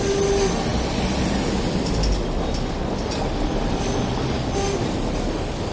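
Hong Kong double-deck electric tram rolling along street track, a steady rumble, with road traffic passing close by.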